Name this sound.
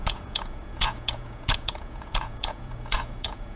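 computer mouse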